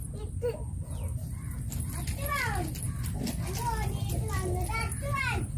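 A young child's voice calling out in short, high-pitched bursts with gliding pitch, three times.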